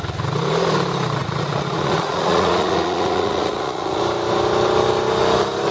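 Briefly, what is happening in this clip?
Honda V45 Magna's V4 engine under way on the road.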